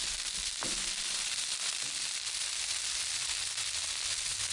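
Beef burger patties and buttered Texas toast sizzling on a Blackstone flat-top griddle as more toast slices go down. A steady frying hiss with scattered small crackles and pops.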